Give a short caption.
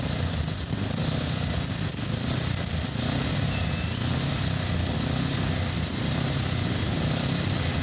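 Vintage racing car engines running as the cars move slowly through the paddock, a steady loud drone with no clear revving.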